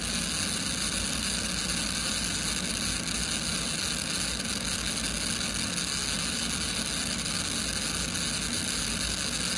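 Steady road and wind noise inside a Dodge Scat Pack 392 police car running at about 150–160 mph, with its 6.4-litre Hemi V8 under it.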